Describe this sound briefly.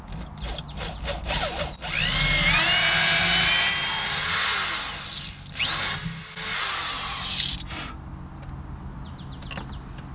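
Corded electric drill boring into a wooden frame: a few short trigger pulses.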